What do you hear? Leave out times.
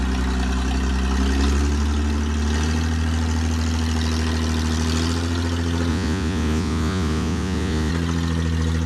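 Hy-Dynamic Dynahoe backhoe-loader's engine running steadily as the machine drives.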